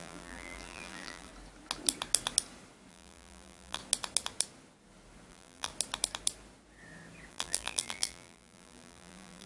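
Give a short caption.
Button clicks on an SMY 75 mini vape box mod: four quick bursts of about five presses each, cycling the mod between its wattage and temperature modes.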